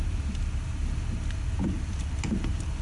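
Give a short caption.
A few separate light clicks and taps of a socket and bolt being handled at the engine, over a steady low rumble.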